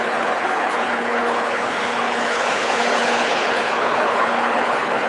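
Steady machinery hum filling a large pump hall: an even noise with a constant low tone under it, and the hiss lifting briefly about halfway through.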